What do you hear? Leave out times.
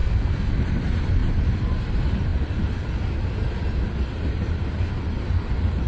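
Freight train tank cars rolling past close by, their steel wheels on the rails making a loud, steady rumble.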